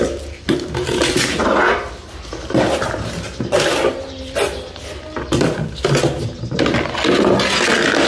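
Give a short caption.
A plastic basket clattering and scraping on a tile floor as a puppy noses, chews and shoves it around.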